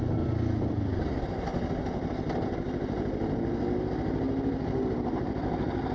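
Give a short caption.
Sport motorcycle engine running while riding.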